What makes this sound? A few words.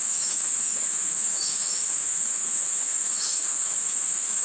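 insects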